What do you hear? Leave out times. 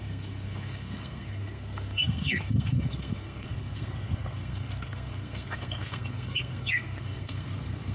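Small birds chirping outdoors.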